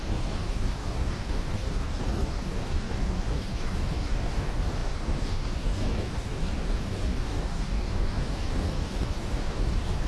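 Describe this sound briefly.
Loud, steady VCR tape hiss played in reverse: an even rush of noise, heaviest in the bass, that does not change.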